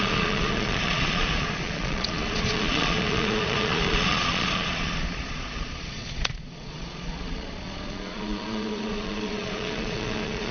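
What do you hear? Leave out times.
Stand-up jet ski engine running at speed over rushing water noise. Its pitch holds steady for stretches and rises and falls as the throttle changes, with a couple of sharp knocks.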